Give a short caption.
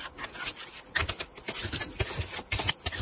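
Glued tea-bag paper being smoothed down over a painted card with a flat tool, giving irregular rubbing and scraping strokes on paper that grow louder as it goes.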